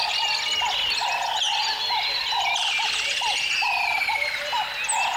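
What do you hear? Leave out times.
Nature ambience.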